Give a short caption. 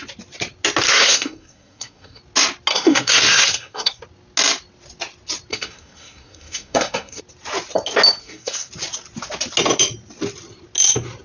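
Irregular metallic clinks and clatters of connecting-rod caps, nuts and a socket wrench being handled and set down on a wooden workbench as the last rod caps come off a Honda D16Y7 crankshaft.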